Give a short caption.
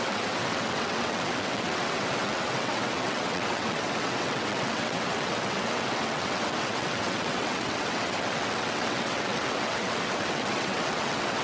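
Woodland stream tumbling over a rocky cascade: a steady, loud rush of falling water.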